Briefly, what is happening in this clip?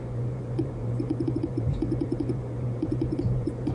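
Typing on a computer keyboard: quick irregular runs of keystroke clicks with short pauses between them, over a low steady hum.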